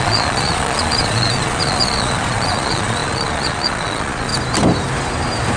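A car door latch clicking open once, sharply, about five seconds in: the driver's door of a 2016 Buick Encore. Under it runs a steady background rumble, with a bird chirping repeatedly until shortly before the click.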